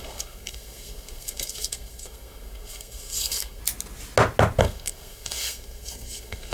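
Trading cards in plastic holders being handled and set down on a table: faint sliding and rustling, then three quick sharp knocks within half a second, a little over four seconds in.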